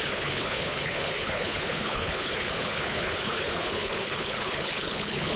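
Shallow creek riffle rushing steadily over gravel. Rapid clicking comes from the fly reel as line is wound in, about two-thirds through and again near the end.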